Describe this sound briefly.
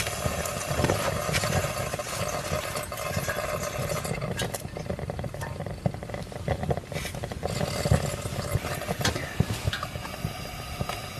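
Camping lantern burning with a faint steady hiss.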